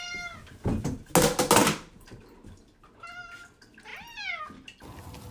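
Cats meowing at feeding time: a few short calls, the last one falling in pitch, with a loud noisy burst about one and a half seconds in.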